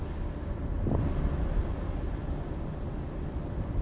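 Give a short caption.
Steady outdoor background rumble.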